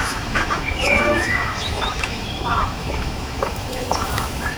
Quartier du Biéreau, Ottignies-Louvain-la-Neuve, Belgique - Lonely crow
Near a school, a lonely crow is calling because it's hungry.
Ottignies-Louvain-la-Neuve, Belgium